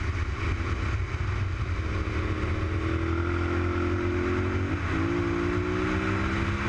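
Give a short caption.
Honda RC51's 90-degree V-twin engine at track speed, its pitch repeatedly rising under acceleration and falling on shifts and braking into corners. Heavy wind rumble on the bike-mounted camera's microphone runs underneath.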